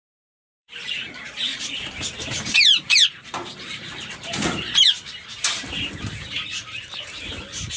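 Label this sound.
parakeet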